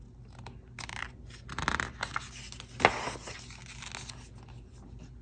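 A page of a large picture book being turned by hand: paper rustling and flapping for a few seconds, loudest about one and a half and two and a half seconds in. A short tap near the end.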